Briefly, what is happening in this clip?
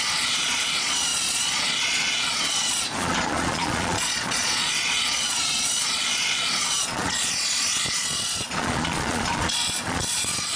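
A steel sword blade ground against a spinning grinding wheel.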